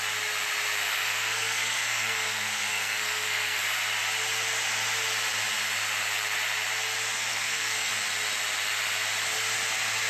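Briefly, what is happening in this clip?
Electric angle grinder running steadily with a 50-grit dry resin diamond polishing pad, grinding a marble floor dry as the first, coarsest step of polishing. A continuous motor whine that wavers slightly in pitch as the pad is pressed and moved, over the hiss of the pad on the stone.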